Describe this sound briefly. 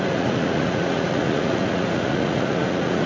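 Steady drone of factory machinery with a constant hum.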